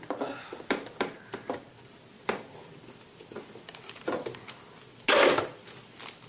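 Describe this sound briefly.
Plastic toilet cistern being handled while its float valve is fitted: an irregular string of light plastic knocks and clicks.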